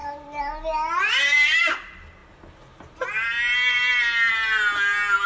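A tabby-and-white cat gives two long, drawn-out meows. The first rises in pitch toward its end. After a short pause comes a second, longer call held fairly steady and sounding like a human 'whyyy'.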